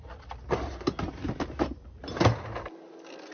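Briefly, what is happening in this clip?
Tools and gear being handled inside a work van.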